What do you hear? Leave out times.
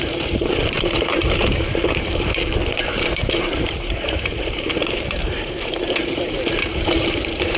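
Mountain bike rolling down a dirt singletrack: tyres crunching over dirt and leaf litter.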